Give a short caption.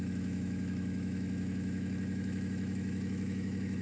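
Koenigsegg Regera's twin-turbocharged V8 idling steadily.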